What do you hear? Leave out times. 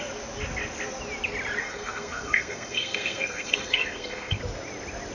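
Forest ambience: a steady high-pitched drone of insects.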